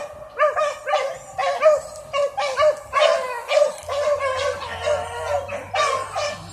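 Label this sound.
dog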